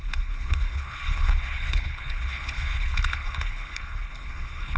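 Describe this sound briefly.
Wind buffeting the microphone on a fast downhill mountain-bike descent, with tyres hissing over dry dirt and frequent clattering knocks from the bike over bumps.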